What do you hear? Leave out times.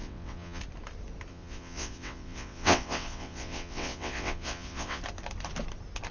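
Rapid, irregular clicking and crinkling as a Kindle e-reader and its plastic wrapping are handled and turned over.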